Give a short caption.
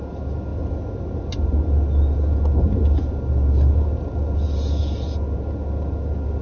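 Steady low rumble inside a Mercedes car's cabin as it is driven slowly and manoeuvred into a parking spot.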